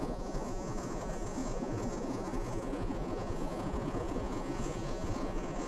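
Aircraft engine running: a steady rush of noise with a faint, steady high whine.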